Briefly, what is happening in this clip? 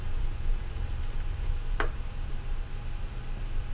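Computer keyboard keys tapped now and then, faint clicks over a steady low hum, as a video is stepped through frame by frame.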